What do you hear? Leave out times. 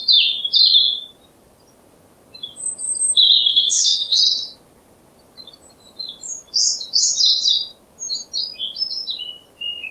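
Birdsong.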